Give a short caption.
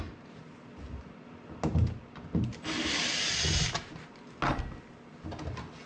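Hand tools clicking and knocking against a metal mounting plate.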